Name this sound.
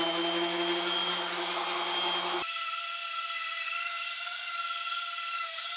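orbital sander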